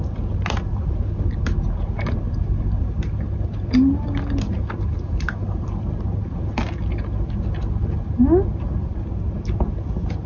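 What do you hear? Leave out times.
Close-up biting and chewing of a soft cream-filled donut.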